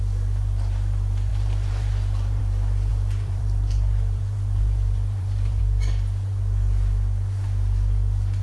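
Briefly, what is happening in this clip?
Sine-wave oscillator drone: two steady, very low tones, one roughly an octave above the other.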